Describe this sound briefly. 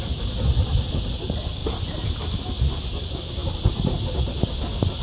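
A steady high-pitched hiss over irregular low thumps and a few faint clicks, as a handheld camera and footsteps move across a tiled patio.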